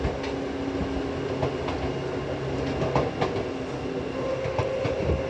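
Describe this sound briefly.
Seibu 2000-series electric train heard from inside the car, running at a steady speed: a steady hum of traction motors and gearing over the rumble of wheels on rail, with wheels clicking over rail joints now and then.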